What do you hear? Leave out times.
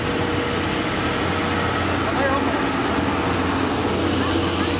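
JNR Class DE10 diesel-hydraulic locomotive hauling a train of passenger coaches slowly past at close range: a steady low engine drone over the rumble of the wheels on the rails.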